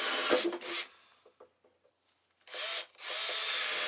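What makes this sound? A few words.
cordless drill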